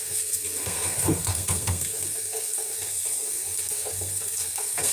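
Thin trid dough cooking on a hot flat griddle pan: a steady hiss with small crackles scattered throughout.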